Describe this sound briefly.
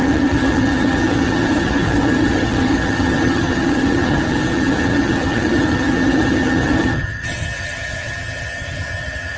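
A parked 209 series electric train idling with its pantograph up: a steady whine and fan-like rush from its onboard electrical and cooling equipment.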